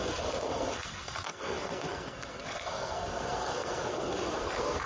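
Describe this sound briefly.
Skateboard urethane wheels rolling steadily on smooth pavement, broken by several sharp clacks of the board popping and landing.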